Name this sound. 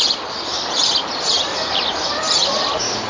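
stream, birds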